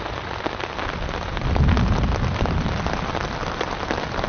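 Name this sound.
rain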